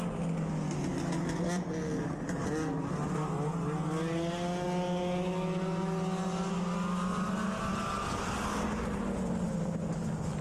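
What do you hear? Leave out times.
Four-cylinder race car engine heard from inside the cockpit at race pace, its revs climbing and dropping again and again as the driver gets on and off the throttle.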